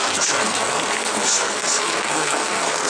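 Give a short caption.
Broth boiling in a pot on a gas stove: steady bubbling with many small pops.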